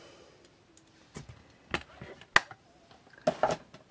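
Red rubber stamps being pulled from a clear plastic storage sheet by hand: a few sharp clicks and taps with soft rustling, and a short cluster of handling noise near the end.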